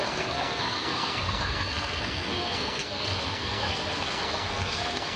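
Small tabletop decorative water fountain running: water trickles and splashes steadily as it spills from one bowl down into the next.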